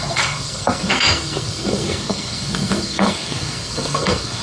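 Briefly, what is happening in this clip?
Scattered light clicks, knocks and clinks of small ceramic pieces being handled and set down, about a dozen separate knocks.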